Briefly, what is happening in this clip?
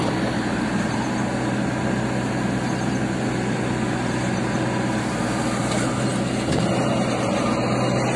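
Diesel engine of a JCB 3DX backhoe loader running steadily under load while the backhoe digs soil.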